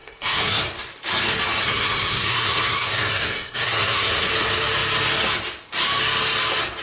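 Motorised toy Dalek's drive motor whirring as it trundles across a tabletop, in five spells of a second or two each with short pauses between.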